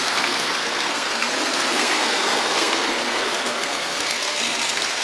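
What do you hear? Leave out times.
Lionel three-rail model trains running on metal track: a steady, even rolling noise that carries on without a break.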